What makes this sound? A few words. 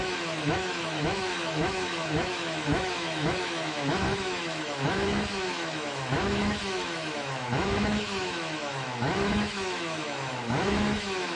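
motorcycle exhaust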